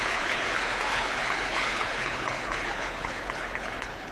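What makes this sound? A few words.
crowd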